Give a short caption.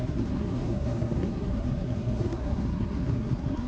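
SeaBus passenger ferry under way, its engines and drive running steadily: a continuous low rumble with a constant whine above it.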